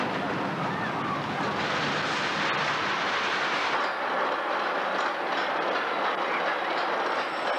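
Steel roller coaster train running along its track: a steady rumble and clatter of wheels on rail, its deepest part dropping away about halfway through.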